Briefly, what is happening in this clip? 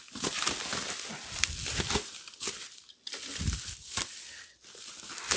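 Packaging material being handled and crumpled by hand: irregular crinkling and rustling with sharp crackles and some tearing.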